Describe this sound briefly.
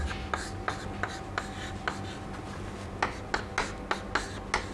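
Chalk writing on a blackboard: a long irregular string of sharp taps and short scrapes as the chalk strikes and strokes the board.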